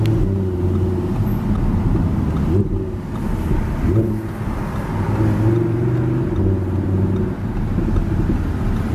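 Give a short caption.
The 2015 Audi R8 V10 Plus's 5.2-litre V10 running at moderate throttle, heard from inside the cabin with its exhaust in sport mode. The engine note rises and drops a few times.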